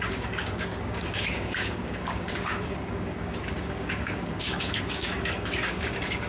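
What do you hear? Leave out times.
Scattered light clicks and ticks from dogs' claws and paws moving on vinyl flooring, over a steady low hum.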